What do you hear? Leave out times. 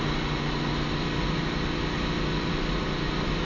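Chevrolet stock car's V8 engine running hard at racing speed, heard from inside the stripped-out cockpit; the engine note is loud and steady, dipping and rising a few times.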